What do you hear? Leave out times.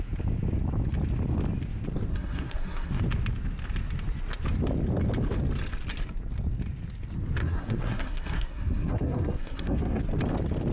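Wind buffeting the camera microphone over the crunch of a 2012 Intense M9 downhill mountain bike's tyres on dirt and rock during a fast descent, with the bike rattling and knocking over rough ground.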